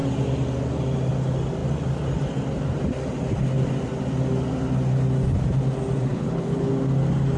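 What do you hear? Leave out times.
Lawn mower engine running steadily, a low drone with a few constant tones, swelling and easing slightly in loudness.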